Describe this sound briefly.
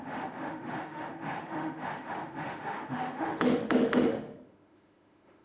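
Small hand saw cutting wood with rapid, short back-and-forth strokes.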